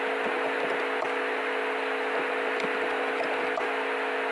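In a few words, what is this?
microphone noise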